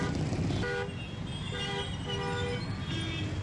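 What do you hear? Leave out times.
Jammed road traffic: car and motorcycle engines making a steady low rumble.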